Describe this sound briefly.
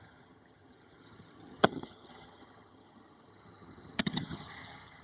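Aerial firework mortar shells bursting.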